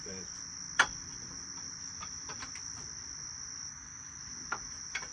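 Sharp metal knocks and clinks of hand tools at the dump truck's hydraulic hoist cylinder mounting as the cylinder is reinstalled: one loud knock about a second in, a few lighter clinks, and a quick cluster near the end. Insects chirr steadily behind.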